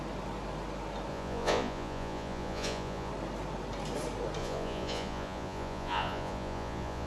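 Kitchen utensils being handled: one sharp clack about one and a half seconds in, then a few lighter clicks and knocks, over a steady low background hiss.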